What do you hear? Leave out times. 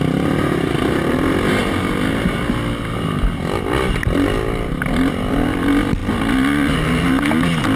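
Dirt bike engine revving up and down as it is ridden hard along a rough trail, heard from on board the bike. Several sharp knocks and rattles come through over the engine.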